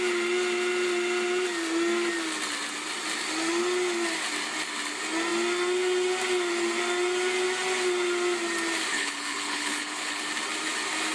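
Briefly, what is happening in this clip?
Vitamix blender with a WildSide jar running at high speed, blending frozen fruit and orange juice into a thick, sorbet-like mix.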